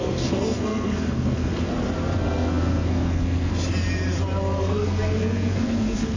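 A man singing a rock-and-roll tune without spoken words, over a steady low hum, with a few short hissy accents.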